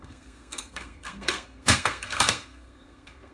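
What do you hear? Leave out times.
Small hard objects being handled: scattered light clicks.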